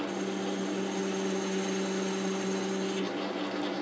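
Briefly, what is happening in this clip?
Metal lathe running with the four-jaw chuck and hub spinning: a steady mechanical hum and whine from the machine.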